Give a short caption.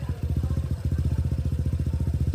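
Honda ADV160 scooter's single-cylinder engine idling through an EXOS RX-7 aftermarket exhaust.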